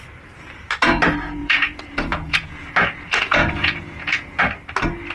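Torque wrench and socket clinking and knocking against metal as they are worked in toward a transmission fill plug: about a dozen sharp, separate metal taps over a few seconds.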